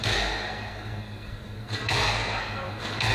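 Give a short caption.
Squash ball hits during a rally: four sharp, echoing cracks in two pairs, each ringing out in the hall.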